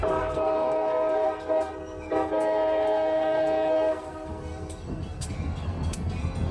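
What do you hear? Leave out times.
EMD GP40-2 diesel locomotive sounding its horn.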